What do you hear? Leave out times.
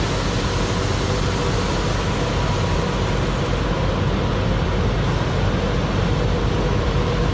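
Car wash tunnel air dryers blowing on the car, heard from inside the cabin: a steady rush of air with a faint steady hum, blasting water across the windscreen.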